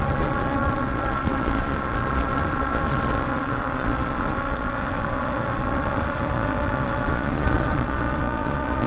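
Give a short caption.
Walkera Scout X4 quadcopter's electric motors and propellers whining steadily in flight, a stack of several tones that shift a little in pitch now and then as the aircraft manoeuvres, over a constant rushing noise, heard from the camera mounted on the drone.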